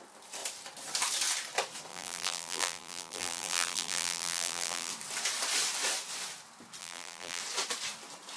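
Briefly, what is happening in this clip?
Clear plastic stretch wrap crinkling and rustling as it is pulled and peeled off a large cardboard box, with irregular crackles and short sharp clicks.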